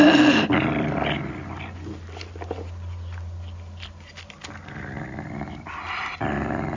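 Sealyham terrier growling over a bone: a loud growl right at the start, settling into a lower, quieter growl, then growling louder again near the end. Small clicks come between the growls.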